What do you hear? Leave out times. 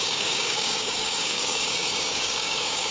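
A band sawmill blade cutting lengthwise through a teak log, making a steady, even hiss.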